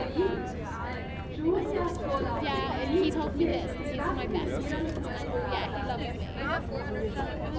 Castello, Venezia, Italie - People Arsenale
People at the Biennale Arsenale bar, Zoom H6
Venezia, Italy, 22 October